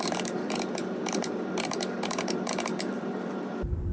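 Keys of a plastic desktop calculator being tapped, a quick, irregular run of light clicks.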